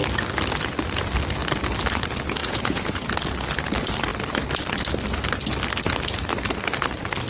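Raindrops landing on a clear plastic umbrella overhead: an irregular run of quick, sharp taps over a soft hiss of rain on the street.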